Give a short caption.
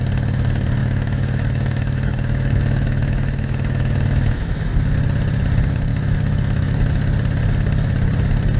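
Harley-Davidson Iron 1200's 1200 cc V-twin engine running steadily as the motorcycle is ridden, over a steady rush of wind and road noise.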